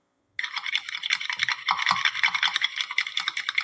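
Metal fork rapidly beating egg whites in a plastic bowl: quick, continuous scratchy clicks of the tines against the bowl, starting about half a second in.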